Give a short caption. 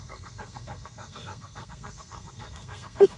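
Bernese mountain dog panting in a fast, even rhythm close to the microphone.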